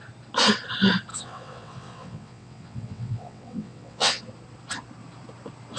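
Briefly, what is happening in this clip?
A man's sharp, forceful breaths and sniffs through nose and mouth, about eight irregular bursts, some longer and heavier than others, over a low steady hum.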